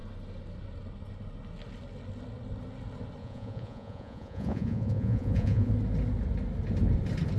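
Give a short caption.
Pickup truck engine and road noise heard from the moving truck.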